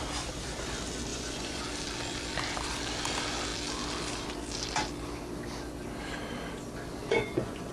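Homemade HHO (oxyhydrogen) generator and nine-tip burner running at about 90 watts: a faint steady hiss over a low steady hum. One sharp click comes about five seconds in and two more close together near the end.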